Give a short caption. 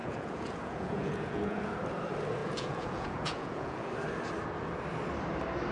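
Indistinct murmur of background voices over steady room noise, with no clear words.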